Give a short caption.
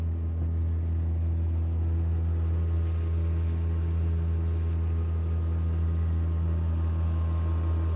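Small boat's outboard motor running at a steady cruising speed, one constant low pitch that does not change, as the boat moves along the river.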